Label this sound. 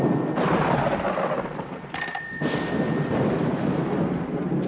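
telephone bell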